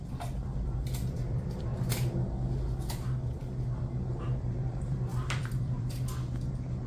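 Scattered light clicks and taps as kittens play with a wire-armed teaser toy on a weighted base, over a steady low hum.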